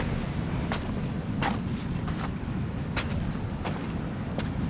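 Footsteps over rocks and pebbles, a sharp click or crunch about every three-quarters of a second, over a steady low rumble.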